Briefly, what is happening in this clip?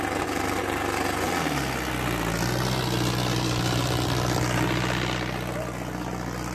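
Sonalika DI 750 tractor's diesel engine working under heavy load as it drags a weighted harrow through soft soil.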